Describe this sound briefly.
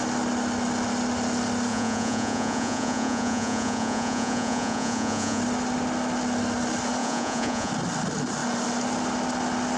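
Komatsu hydraulic excavator's diesel engine running steadily at a constant pitch while the machine works.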